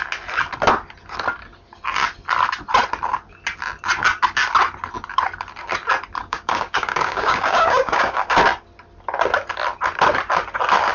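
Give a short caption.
Latex twisting balloon squeaking and rubbing against itself as it is twisted and tied by hand, in loud irregular bursts with short pauses between.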